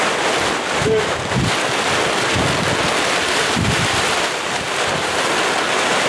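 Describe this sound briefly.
Plastic tarps rustling and crinkling in surges as they are pulled and dragged off a wooden shelter frame.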